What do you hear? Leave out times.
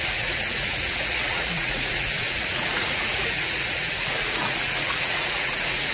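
Water rushing steadily in a shallow irrigation channel, with the splashing of a person bathing and wading in it.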